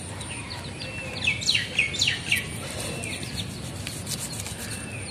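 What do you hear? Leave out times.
Small birds chirping in quick runs of short falling notes, over light scraping and clicking from a knife scaling a raw fish.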